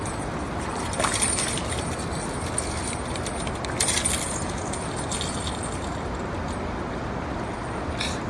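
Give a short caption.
Fishing reel being cranked against a hooked fish that is pulling hard.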